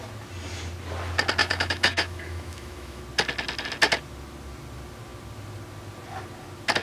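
Four short bursts of rapid mechanical clicking, each lasting under a second, over a faint low hum.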